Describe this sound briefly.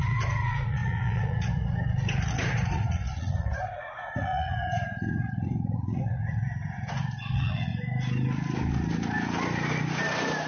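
Roosters crowing repeatedly over a low steady hum.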